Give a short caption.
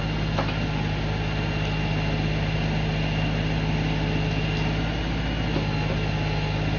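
LS XR3135 compact tractor's diesel engine running steadily while its backhoe lifts a dirt-packed stump, with a few faint knocks.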